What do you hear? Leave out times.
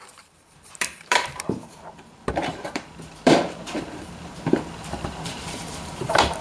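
Kitchenware being handled: dishes and utensils clatter and clink.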